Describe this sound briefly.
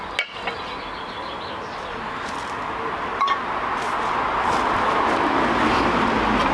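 Corded power saw cutting a notch into the top board of a wooden pallet.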